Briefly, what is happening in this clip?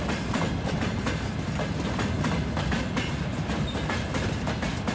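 An empty freight train of open-top wagons rolling past, its wheels clattering steadily over the rail joints.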